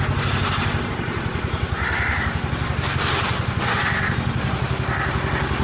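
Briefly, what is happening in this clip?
Crows cawing several times over the steady, low, pulsing run of an engine idling.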